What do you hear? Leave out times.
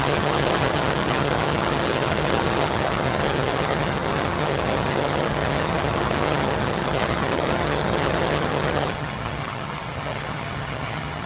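Steady roar of a river waterfall running high with spring water, churning over rocks.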